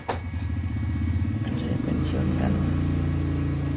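A low, steady engine hum that shifts slightly in pitch about two seconds in.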